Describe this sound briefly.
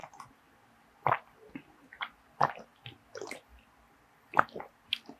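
A person gulping and swallowing a canned juice drink close to the microphone.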